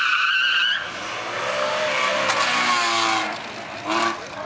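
Car tyres squealing on asphalt: a sudden, loud, high wavering squeal lasting about a second, then a rougher, lower squeal for a couple of seconds, and a short loud burst near the end.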